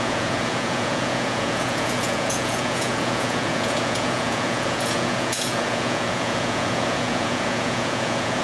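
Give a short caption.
Lampworking bench torch burning with a steady rushing hiss over a low steady hum.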